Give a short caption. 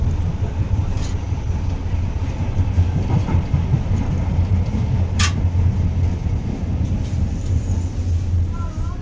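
Tyne and Wear Metrocar running along the line, heard from inside the car: a steady low rumble of motors and wheels on rail, with a few sharp clicks.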